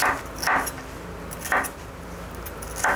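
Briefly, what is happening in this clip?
A broad-bladed kitchen knife chopping a yellow bell pepper on a wooden cutting board.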